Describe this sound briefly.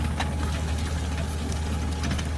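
Engine of a Scorpion 500 land drainage machine running steadily, with a few sharp knocks or clanks at irregular moments.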